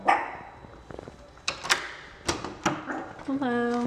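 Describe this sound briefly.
A dog barking.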